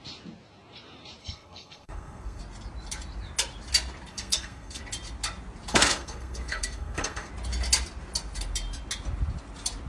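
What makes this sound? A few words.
dog climbing ladder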